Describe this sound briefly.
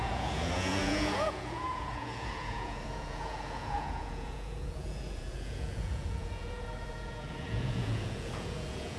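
Bajaj Pulsar stunt motorcycles running and revving on a concrete arena floor.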